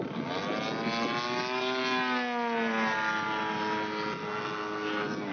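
Radio-controlled Extra 300 LX aerobatic model plane flying overhead, its motor and propeller giving one pitched tone. The tone rises over the first two seconds, then slowly falls and eases off near the end.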